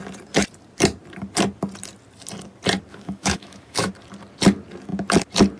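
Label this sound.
slime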